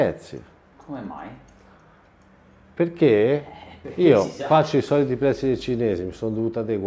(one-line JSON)
{"title": "Via Palestro, Massa MS - Il barbiere", "date": "2017-08-11 16:30:00", "description": "Mentre taglia i capelli a un suo cliente storico, Giovanni, il barbiere della borgata, racconta i meccanismi economici della concorrenza dei barbieri cinesi. Preso dal discorso si distrae, e taglia la basette allo storico cliente, che desiderava invece lasciarle lunghe.", "latitude": "44.04", "longitude": "10.14", "altitude": "63", "timezone": "Europe/Rome"}